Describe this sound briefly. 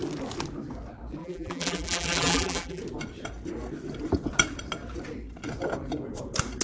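Cardboard box and paper packaging being handled and opened, with sliding, rustling and crinkling and a few sharp knocks along the way.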